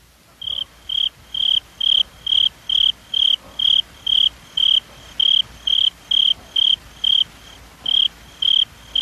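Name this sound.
cricket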